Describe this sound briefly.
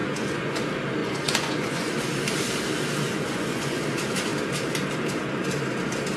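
Light handling clicks, rustles and knocks as a paper tea-bag sachet is torn open and the tea bag is put into a glass mug, over a steady background hum.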